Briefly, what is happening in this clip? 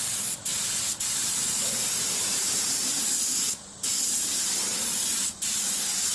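Compressed-air paint spray gun spraying paint onto a steel trailer frame.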